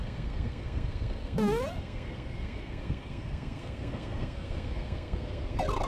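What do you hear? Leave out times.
Steady wind and running noise on the helmet microphone while riding an automatic motor scooter.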